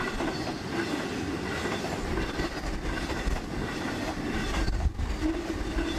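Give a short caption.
A class 60 diesel locomotive passes with a freight train.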